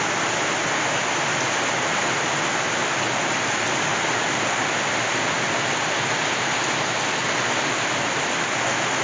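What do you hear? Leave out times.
Rain falling steadily on corrugated metal roofs and surrounding trees.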